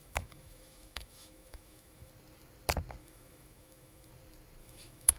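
A few light clicks and taps of handling noise close to the microphone, about four in all, the loudest about three seconds in, over quiet room tone with a faint steady hum.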